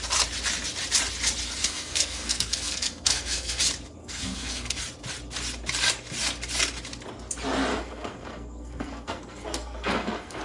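Fingers rubbing olive oil over a flatbread lying on paper, a dry scratchy rustling made of many short strokes. It is busiest in the first two-thirds and thins out near the end.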